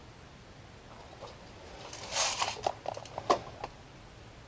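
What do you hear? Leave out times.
Polar Star high-pressure-air airsoft DMR firing single shots.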